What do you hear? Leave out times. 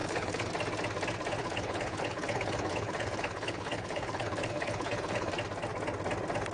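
UTB 650 M tractor's four-cylinder diesel engine running steadily.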